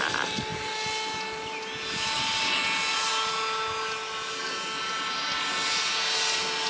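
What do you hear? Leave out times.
Electric motor and propeller of a radio-controlled paramotor running with a steady whine whose pitch shifts slightly.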